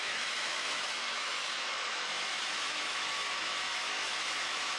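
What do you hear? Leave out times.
Hand-held power grinder with an abrasive belt chasing a welded seam on a cast bronze sculpture section, a loud, steady grinding hiss of abrasive on metal that blends the weld into the surrounding surface.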